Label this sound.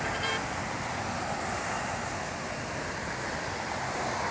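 road traffic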